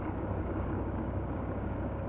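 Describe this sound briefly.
Off-road vehicle engine idling steadily.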